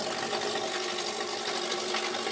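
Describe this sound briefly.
Wood lathe spinning a fir blank while a turning tool roughs it down toward round: a continuous rough cutting noise over the machine's steady hum.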